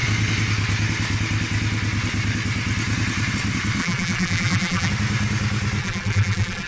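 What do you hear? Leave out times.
Moto Guzzi Griso 8V's transverse V-twin engine idling steadily.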